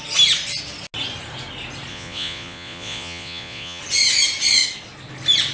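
Caged parakeets squawking: short, harsh, high-pitched calls, with a loud cluster about three and a half seconds in.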